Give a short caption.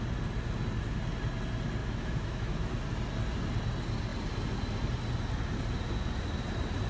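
Helicopter in flight, heard from inside the cabin: the loud, steady drone of its engine and rotor, with a thin steady high whine above it.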